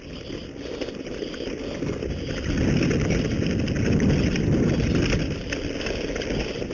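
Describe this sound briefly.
Wind buffeting the microphone with a low rumble of fast movement over rough ground.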